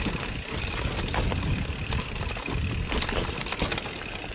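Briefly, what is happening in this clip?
Mountain bike descending a rough, rocky dirt singletrack: continuous rolling and rattling noise from the tyres, frame and drivetrain, with many short knocks as the wheels strike rocks and roots.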